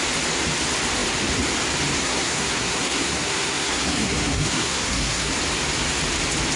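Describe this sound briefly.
Steady rain falling, with thunder rumbling several times.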